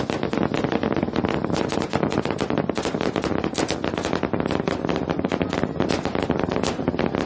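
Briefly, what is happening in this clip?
SpaceX Starship's Super Heavy booster, with its 33 Raptor engines, crackling in ascent: a dense, ragged stream of sharp pops over a steady low rumble.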